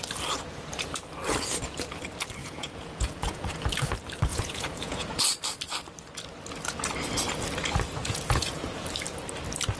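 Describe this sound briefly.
Close-miked eating sounds: fingers squishing and mixing rice with fish curry, along with chewing and lip-smacking. It is a dense, continuous run of wet clicks and smacks.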